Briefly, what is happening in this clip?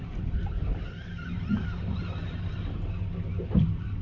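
Low rumble of wind and water around a small fishing boat, with a few short knocks.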